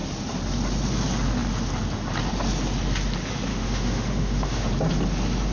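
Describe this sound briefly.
Pickup truck engine running with a steady low rumble as the truck rolls slowly, with scattered sharp crackles and clicks along the way.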